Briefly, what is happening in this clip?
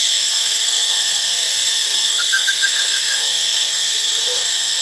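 Steady high-pitched drone of insects in the trees.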